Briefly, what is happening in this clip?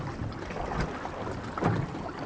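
Water slapping and sloshing against a small boat's hull on a choppy sea, in uneven surges, with wind on the microphone.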